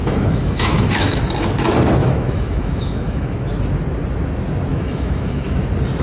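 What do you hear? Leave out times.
Swiftlets chirping, a steady run of short, high, repeated calls.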